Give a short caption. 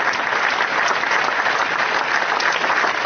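Large indoor audience applauding, a dense, steady clapping that does not rise or fade.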